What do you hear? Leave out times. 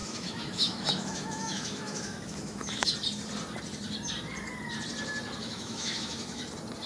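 Birds chirping repeatedly, with occasional short gliding calls.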